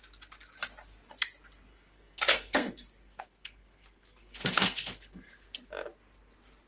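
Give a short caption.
Scattered light taps and scuffles, with a few short, louder rustling bursts, from a blue-fronted Amazon parrot shifting its feet on a plastic printer lid and flapping its spread wings.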